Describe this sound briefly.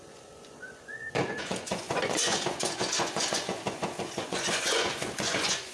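Hammer blows on the damaged sheet-metal rear panel of a Lexus LS 460 L, knocking out the crushed bodywork. They come in fast runs of strikes, broken by slower single blows and short pauses.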